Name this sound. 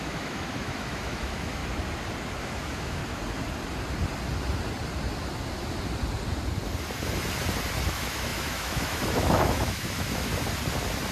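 waterfall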